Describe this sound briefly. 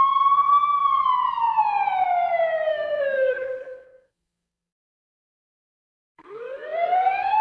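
A siren wailing.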